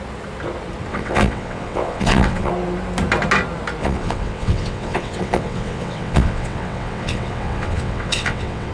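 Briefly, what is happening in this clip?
Irregular clicks and knocks from wires and hardware being handled and fastened at a metal breaker enclosure and electric sub-meter.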